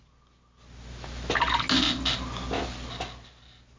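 Paintbrush swished in a bucket of rinse water, with a sharp tap against the container near the middle; the splashing swells about a second in and dies away before the end.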